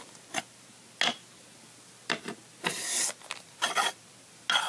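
Small plastic toy pieces being handled and set down, making a scatter of sharp clicks and taps with a short rustle about three seconds in.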